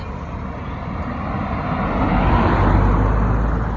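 A car passing by, its engine and tyre noise swelling to a peak about two and a half seconds in and then fading away.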